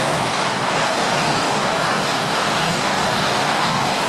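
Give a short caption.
Ocean surf: waves washing in and out as a continuous rush that swells and ebbs slowly.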